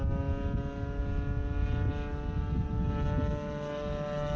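Stinger 26cc two-stroke gas engine and propeller of a radio-controlled Beechcraft Staggerwing model biplane running in flight, a steady drone at nearly constant pitch.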